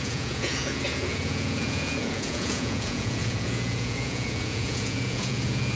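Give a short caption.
Mercedes-Benz OM 924 LA four-cylinder inline turbo-diesel of an OF-1722M city bus running, its engine note shifting in pitch as the bus drives.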